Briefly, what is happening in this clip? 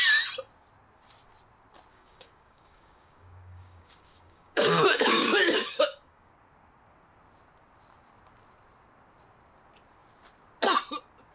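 A man coughing in three fits.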